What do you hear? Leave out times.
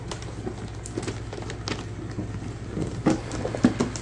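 Gift-wrapping paper crinkling and crackling in irregular bursts as a baby grabs and pulls at a wrapped box.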